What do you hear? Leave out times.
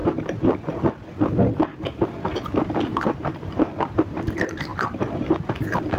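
A person chewing and crunching something hard in the mouth: a long, irregular run of sharp crunches, close to the microphone.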